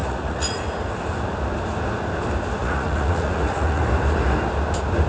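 Running noise of a JR East E233 series 0 electric train heard from inside at the front: a steady low rumble of wheels on rail as it pulls away and picks up speed, slowly growing louder, with a couple of faint clicks.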